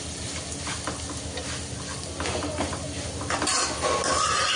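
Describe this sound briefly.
A metal spoon stirs grated raw mango in a non-stick kadai. It scrapes and taps against the pan at irregular intervals.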